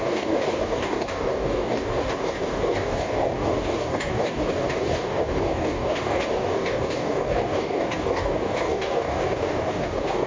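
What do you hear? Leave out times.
A long train of empty mineral hopper wagons rolling past at close range: a steady rolling rumble of steel wheels on rail, with a few clicks as wheels cross rail joints.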